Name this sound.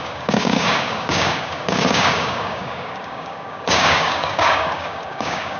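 fireworks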